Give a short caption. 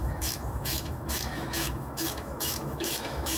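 Socket ratchet clicking faintly as an alternator mounting bolt is run down, not yet tightened.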